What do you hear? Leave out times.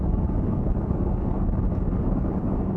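Steady, low-pitched road and engine noise of a vehicle driving, heard from inside the cabin.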